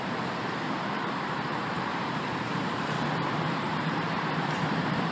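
Steady road traffic noise from cars on a multi-lane road, with a low engine hum that grows slightly louder in the second half as a vehicle draws nearer.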